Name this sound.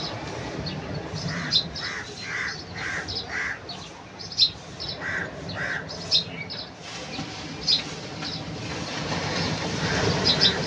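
birds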